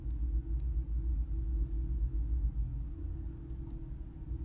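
A few scattered, faint clicks of a computer mouse over a steady low electrical hum.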